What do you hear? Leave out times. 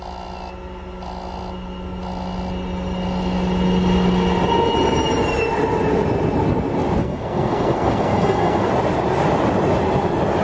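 A level-crossing warning bell rings in even pulses as a pair of Soviet-built diesel locomotives ('Ludmiła' and 'Tamara') approaches.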